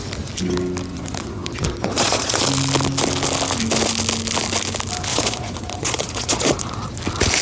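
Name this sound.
plastic wrap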